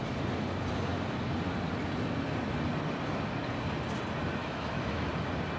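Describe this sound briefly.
Freight train of autorack cars rolling past close by: steady rumble and clatter of steel wheels on the rails.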